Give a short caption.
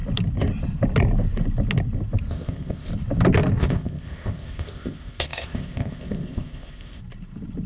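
Water slapping and splashing against the side of an inflatable boat as a hooked billfish is held alongside, over a steady low rumble of wind and sea.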